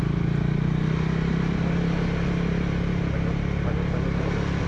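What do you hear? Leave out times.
Motorcycle engine running at a steady cruise while riding, its note holding even throughout.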